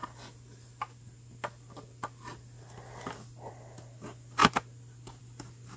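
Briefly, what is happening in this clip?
Scattered small clicks, taps and rustles of hands handling small plastic and metal parts close to the microphone, with a few sharper clicks, over a faint steady hum.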